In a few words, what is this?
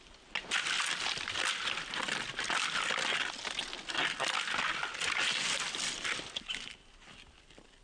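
footsteps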